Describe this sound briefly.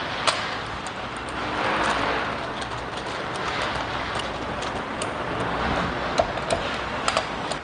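Scattered metallic clicks and taps as a car's front wheel is handled, over a steady hum of road traffic.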